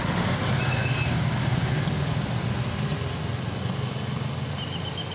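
A heavy bus's diesel engine running close by, its low hum slowly fading. Two short, high whistle-like tones sound about a second in and again near the end.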